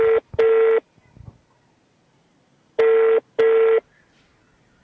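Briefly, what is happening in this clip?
Mobile phone ringback tone on speakerphone.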